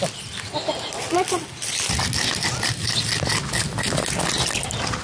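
A small blade scraping and digging into dry soil: a run of quick scratches and clicks, busier from about one and a half seconds in.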